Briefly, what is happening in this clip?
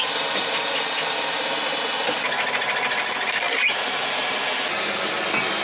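Metal being machined on a workshop machine.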